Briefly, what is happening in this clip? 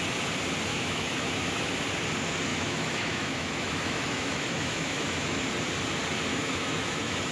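Machinery of a pulse processing plant running: a loud, steady mechanical din that does not change.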